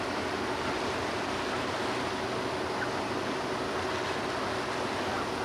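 Steady drone of a boat's diesel engine running at constant speed, a single unchanging hum over a wash of noise.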